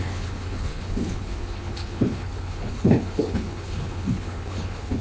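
Cotton-wool swab rubbing over the varnished surface of an oil painting during a surface clean, with a few short, faint squeaks. A low, steady electrical hum runs underneath.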